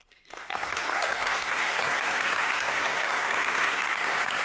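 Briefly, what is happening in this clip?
A quiet pause with a few faint first claps.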